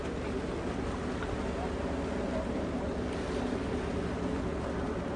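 Steady outdoor ambience: wind buffeting the microphone over a low rumble, with faint distant voices.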